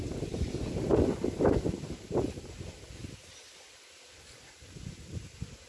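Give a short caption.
Irregular low bumping and rustling as frames in an open beehive are worked with a hive tool, mixed with wind on the microphone.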